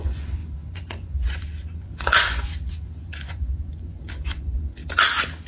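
A handheld corner-rounder punch snapping twice, about three seconds apart, as it cuts rounded corners into a strip of painted paper. Each cut is a single sharp click.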